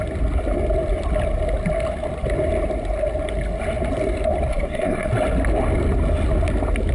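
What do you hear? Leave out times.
Underwater sound picked up through a GoPro's waterproof housing.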